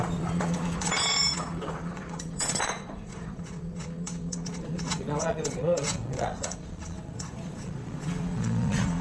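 Small metal clinks and taps from fitting a scooter's CVT clutch housing onto the driven pulley and threading its nut on by hand, with a louder metallic clatter about a second in and a run of light ticks in the middle.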